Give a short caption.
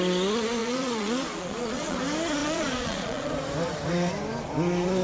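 Several radio-controlled short course race trucks lapping together, their motors rising and falling in pitch over and over as they speed up and slow for the corners.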